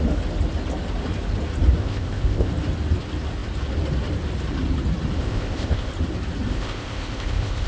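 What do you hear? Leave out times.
Thunder rumbling over steady rain.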